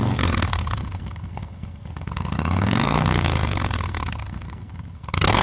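Yamaha Virago XV750 V-twin motorcycle engine revved twice, its pitch climbing and falling back each time. A short loud burst of noise comes near the end, and then the sound cuts off.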